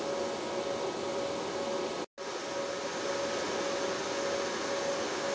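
Cooling fans of a Dell C6100 server running as a steady rush of air with a faint hum tone, as the server boots. The sound cuts out for an instant a little over two seconds in.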